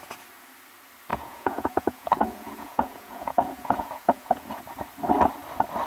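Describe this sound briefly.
Handling noise on the camera body: spells of rubbing and scraping with many clicks and knocks as the camera is moved and reframed.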